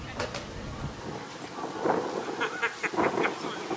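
Wind buffeting the microphone with a low rumble that dies away after about a second. This is followed by a cluster of short clicks and knocks, the loudest part, about two to three and a half seconds in.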